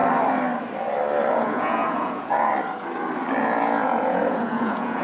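A herd of Nelore cows mooing, many overlapping calls one over another without a break.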